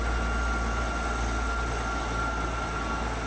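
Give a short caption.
South Western Railway Class 158 diesel multiple unit on the move, a low diesel rumble under a steady high whine.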